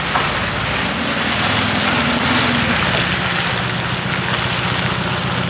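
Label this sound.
truck engine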